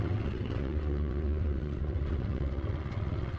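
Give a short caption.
Engine of a small road vehicle running steadily while riding along a street, with road noise and a few brief knocks.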